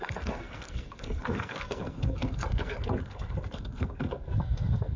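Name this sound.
kayak paddle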